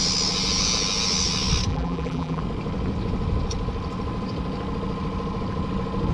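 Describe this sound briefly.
Fishing reel cranked in four bursts of high whirring while an angler fights a salmon on a bent rod, over the steady hum of a boat's outboard motor.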